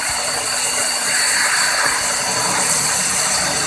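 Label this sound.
rain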